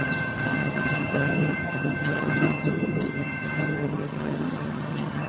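Horn of an approaching Norfolk Southern diesel locomotive, a chord of several notes held for about four seconds and then cut off, over the low rumble of the oncoming train.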